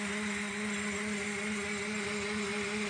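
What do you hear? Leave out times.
Air drill running steadily, exhaust muffled with rags, turning a Kwik-Way line boring bar: a steady hum with an air hiss and a fast, even low flutter.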